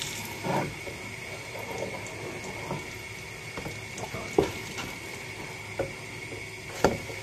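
Pancake batter sizzling in an oiled frying pan, a steady soft hiss, with a few light knocks.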